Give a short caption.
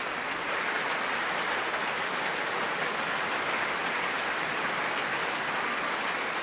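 Large concert-hall audience applauding steadily, a dense even clatter of many hands.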